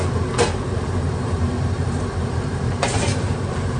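Pork belly being pushed under the water in a large stainless-steel stockpot: a few short knocks and splashes, the busiest about three seconds in, over a steady low hum.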